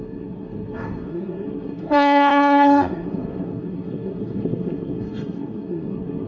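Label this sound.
diesel locomotive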